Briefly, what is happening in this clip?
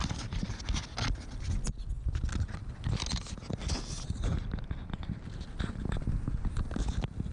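Handling noise from a GoPro held in a hand: fingers rubbing, scraping and tapping on the camera right at its microphone, giving irregular clicks and rustles over a muffled rumble.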